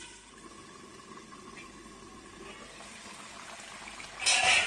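Steady hissing and bubbling of chicken and tomatoes cooking in a covered karahi over a gas burner turned up high. About four and a half seconds in comes a brief, much louder burst of hiss.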